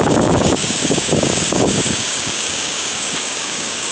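Strong storm wind buffeting the phone's microphone: loud rough gusts in the first two seconds, then a steadier rushing.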